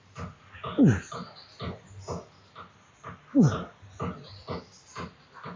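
A man grunting with effort on each rep of a cable chest pull: two short grunts that fall in pitch, about two and a half seconds apart.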